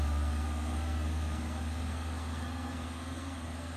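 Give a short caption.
Replica Jeep Willys engine idling roughly.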